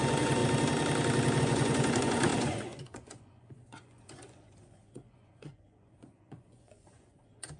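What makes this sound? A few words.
sewing machine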